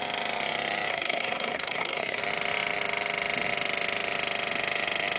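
A small two-stroke engine of a radio-controlled off-road car idling steadily, a high, fast buzz that holds an even pitch.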